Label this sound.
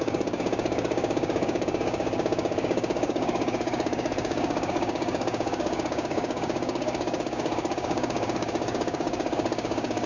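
boat engine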